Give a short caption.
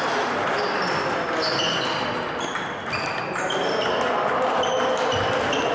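Table tennis balls ticking off tables and bats in several rallies at once: a dense, irregular patter of short, high pings.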